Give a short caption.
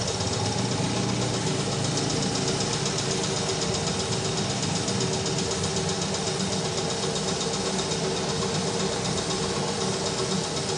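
Air compressor running steadily, with a constant hiss of air from a paint spray gun spraying grey paint onto a motorcycle fuel tank.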